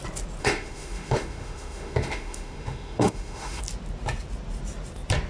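Raw beef fillets being handled and laid down on a wooden cutting board: soft slaps and taps, about one a second.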